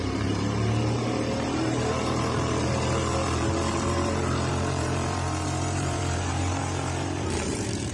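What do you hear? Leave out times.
Several small riding lawn-tractor engines running together and revving, their pitches rising and falling.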